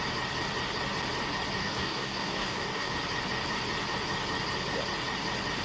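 Steady machine drone from a running engine, with a constant high whine over a low hum and no change in pitch or level.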